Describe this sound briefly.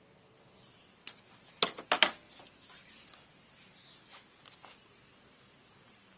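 A cricket's steady high-pitched trill.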